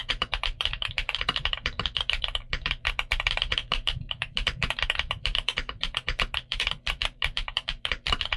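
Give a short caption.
Continuous fast typing on a Monsgeek M1V3 mechanical keyboard fitted with Akko V3 Cream Blue Pro tactile switches and Akko silent PBT Cherry-profile keycaps: a dense, steady run of keystrokes.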